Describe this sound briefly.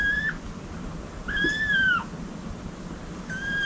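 Four-week-old kittens mewing.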